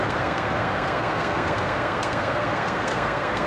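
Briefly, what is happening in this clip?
A consist of GE diesel locomotives rolling past, a steady loud rumble of engines and wheels on rail with light scattered clicks.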